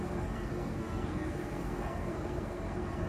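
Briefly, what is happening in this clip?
Heavy construction machinery running steadily: a continuous low engine drone with a steady hum over it.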